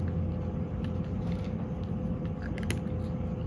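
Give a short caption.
Cat crunching dry kibble: scattered crisp bites and chews.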